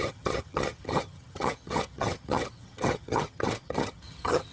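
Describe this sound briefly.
Fresh coconut half being grated on the serrated blade of a wooden stool coconut scraper.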